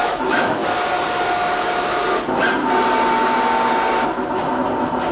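Summa vinyl cutting plotter running: its motors whine in steady tones that jump to a new pitch every second or two as the cutting head travels and the vinyl is fed, with a few short hissing strokes.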